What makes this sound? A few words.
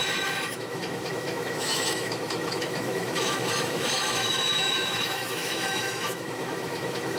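bandsaw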